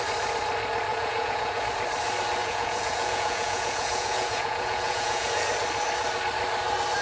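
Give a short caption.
Steady drone of a heavy construction-machine engine.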